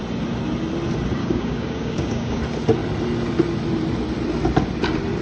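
Go-kart driven by re-purposed hoverboard brushless hub motors, running on concrete: a whine that wavers in pitch as the speed changes, over rolling noise, with a few sharp clicks.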